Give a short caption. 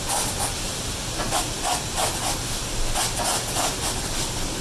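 Graphite pencil scratching on paper in quick, short strokes that come in clusters with brief pauses, as lines of a drawing are traced over and darkened.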